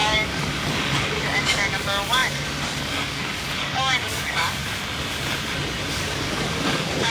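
Freight train cars rolling past at steady speed: a continuous rumble of wheels on the rails with a constant low hum.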